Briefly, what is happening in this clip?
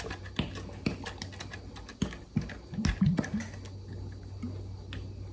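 Thick garlic Parmesan sauce glugging and plopping from an upturned, shaken bottle onto dry uncooked rotini pasta.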